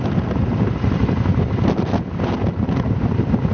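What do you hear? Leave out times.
Motorcycle engines rumbling steadily at low speed.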